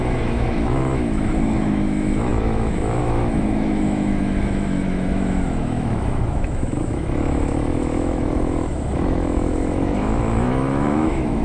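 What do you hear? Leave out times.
Motorcycle engine heard from the rider's seat, its pitch rising and falling again and again as the throttle opens and closes, over a steady low rumble.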